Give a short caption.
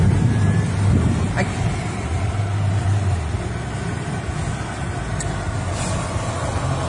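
Steady low rumble inside a car's cabin: engine and road noise as the car drives, with a couple of brief faint ticks.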